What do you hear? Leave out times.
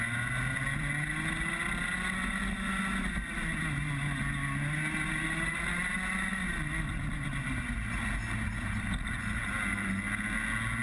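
Rotax Max 125 cc single-cylinder two-stroke kart engine heard onboard, its pitch climbing as it accelerates and dropping as it comes off the throttle, over and over through a lap.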